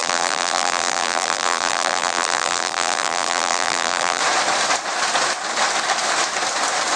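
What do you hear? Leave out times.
Heavy rain falling.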